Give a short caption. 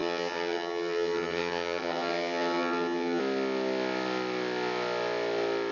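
S145 low-tone electric motor siren sounding the fire-alarm signal.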